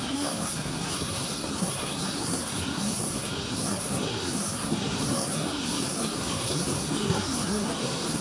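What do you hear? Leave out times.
Insect chirping steadily.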